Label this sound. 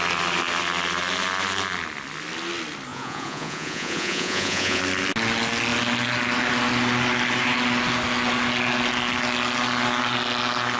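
gyrocopter engine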